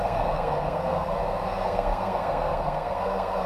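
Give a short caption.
Steady, loud motor noise and air rushing past a radio-controlled model jet in flight, picked up by a camera riding on the plane.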